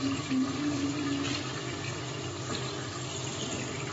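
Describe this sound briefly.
Spring-roll-wrapped rice turon deep-frying in hot oil with sugar melting on them: a steady sizzling and bubbling.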